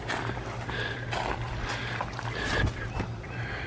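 Handling and movement noise around a large log: scattered light clicks and rustles, with one soft low thump a little before three seconds in.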